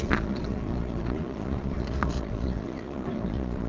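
Coins handled by hand on a padded mat: a couple of faint clicks about two seconds apart as coins are slid apart, over a low steady hum.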